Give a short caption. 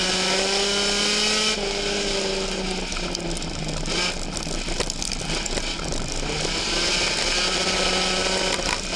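Race car engine heard from inside the cockpit at racing speed, its pitch rising and dipping over and over as the throttle is opened on the straights and lifted for the turns.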